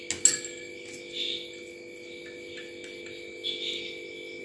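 Two sharp clicks of kitchenware being handled about half a second in, with a few fainter ticks later, over a steady electrical hum and a fast, even high chirping in the background.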